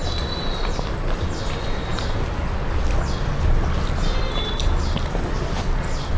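Chewing and mouth sounds of someone eating rice by hand, with soft wet clicks and squelches as fingers mix rice on a metal plate.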